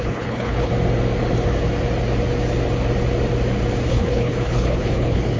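Room tone: a steady low hum and light hiss, with a few faint ticks.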